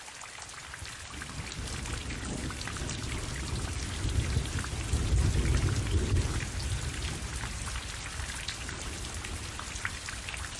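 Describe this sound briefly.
Steady rain falling, with thunder rumbling.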